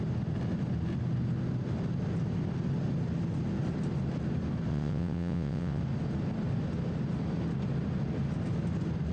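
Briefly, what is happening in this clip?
Steady cabin drone of a Boeing 767-300 airliner descending on approach: engine and airflow noise heard from a seat over the wing, with a low hum underneath.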